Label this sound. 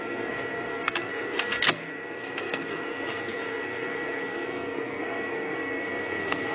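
3D printer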